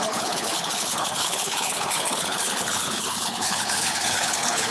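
Drag-race Mustang V8 engines idling roughly with a choppy, rattly beat as the cars roll toward the starting line.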